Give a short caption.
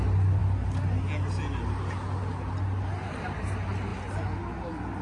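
Street traffic.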